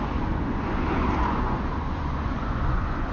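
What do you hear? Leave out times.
E-bike ride: a steady low rumble and road noise.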